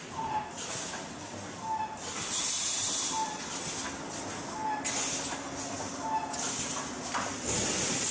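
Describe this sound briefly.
Automatic wire mesh panel welding machine running through its cycle.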